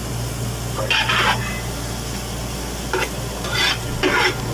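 A spoon stirring and scraping inside a stainless steel stockpot in a few short strokes, over a faint sizzle of onions, garlic and chili sautéing in oil.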